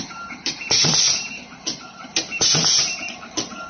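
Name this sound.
cable stripping machine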